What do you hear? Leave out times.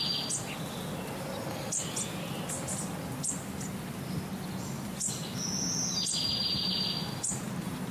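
Birdsong: short, sharp, high chirps scattered throughout.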